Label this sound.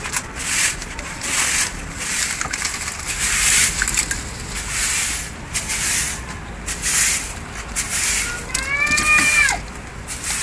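cat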